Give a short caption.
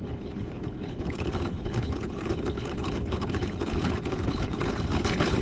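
Electric mobility scooter driving along rough asphalt: a steady motor whine over the rumble of the tyres, with scattered rattles and clicks from the scooter.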